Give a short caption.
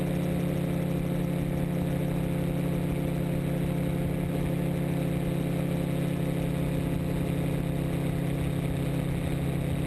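Gyroplane's engine and pusher propeller running at a steady power setting in flight, heard close up from a camera mounted on the aircraft.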